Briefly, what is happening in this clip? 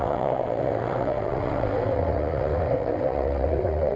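Off-road 4x4 engines running as they drive through a mud pit, over a steady outdoor din.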